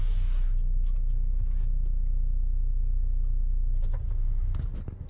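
Volvo semi truck's diesel engine idling, a steady low rumble heard inside the cab. About a third of half a second in, a sharp click and a short hiss of air, like the air brakes being set, with a few light clicks near the end.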